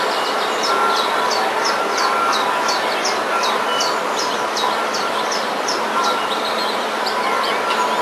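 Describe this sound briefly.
Quick series of high bird-like chirps over a steady background drone with several held tones.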